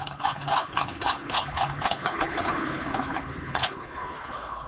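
Ratchet wrench and socket running a bolt in: a fast, uneven string of clicks over a steady hum, easing off near the end.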